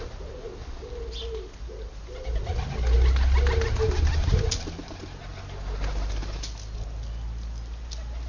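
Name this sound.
pigeon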